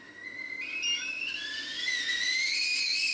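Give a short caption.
Stovetop whistling kettle coming to the boil.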